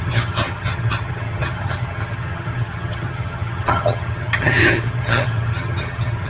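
Dead air on a live news broadcast: a steady low hum with no speech. A sharp click comes about three and a half seconds in, followed by a few brief soft noises.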